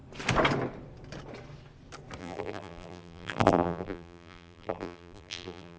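Large stainless-steel side-by-side refrigerator's door being opened and shut: two dull thuds about three seconds apart, with small clicks and taps in between.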